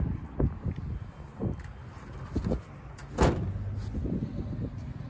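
Irregular dull knocks and thumps from handling and walking with a handheld camera, the loudest a sharp knock about halfway through, over a steady low hum.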